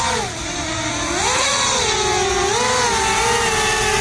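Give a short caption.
XHover 230 FPV quadcopter's electric motors and propellers whining, the pitch rising and falling as the throttle changes.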